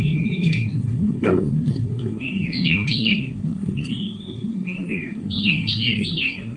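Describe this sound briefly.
Small birds chirping in quick short calls again and again, over a faint low steady background rumble.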